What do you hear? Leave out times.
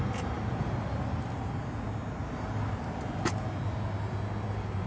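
Low, steady rumble of a running motor vehicle.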